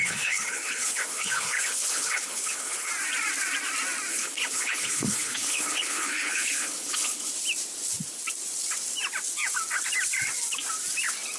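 Bald eagles calling: many faint, high, chattering calls overlapping. One low thump comes about five seconds in, and the sound cuts off suddenly near the end.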